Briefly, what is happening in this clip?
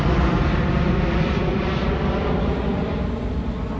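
Twin Rolls-Royce Trent 1000 turbofans of a British Airways Boeing 787 at takeoff power, climbing out overhead.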